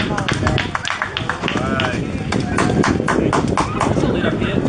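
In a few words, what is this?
clapping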